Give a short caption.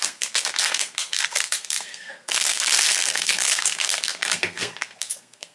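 Foil blind-bag packet crinkling and crackling as it is handled and opened.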